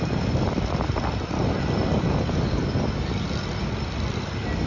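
Steady low rumble of wind buffeting a phone microphone on an open tour-boat deck, with no clear engine note.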